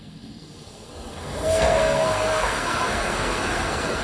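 Škoda Octavia RS 245 estate driving fast: rushing wind and road noise swell up sharply about one and a half seconds in and then hold steady. A short steady tone sounds over the rush for about a second.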